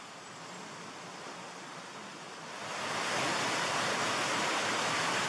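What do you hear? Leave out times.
Rushing water.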